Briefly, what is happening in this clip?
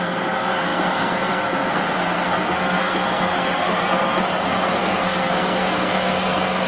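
An engine idling with a steady hum over a hiss of rain.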